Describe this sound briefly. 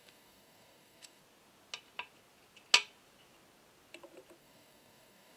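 Sharp clicks and light taps of small metal model-kit parts being handled and fitted together.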